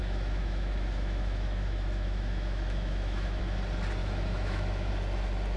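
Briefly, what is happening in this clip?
LeeBoy 8515B asphalt paver's diesel engine running steadily, its note shifting a few times.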